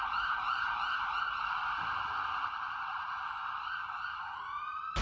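Emergency-vehicle siren wailing in a fast warble, about four wobbles a second, that eases into a rising sweep and is cut off near the end by a sudden loud rush of noise.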